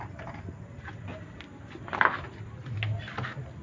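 Metal parts of a dismantled Hyundai Santa Fe automatic transmission clinking and knocking together as they are handled. One louder clank comes a little past halfway.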